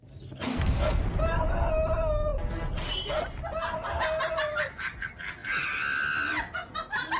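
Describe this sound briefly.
Chickens clucking.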